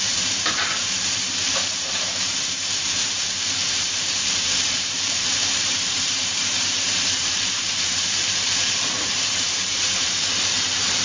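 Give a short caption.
Diced onion and bits of meat sizzling steadily in an oiled nonstick frying pan over a gas flame.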